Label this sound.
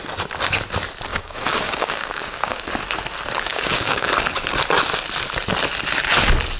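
packaging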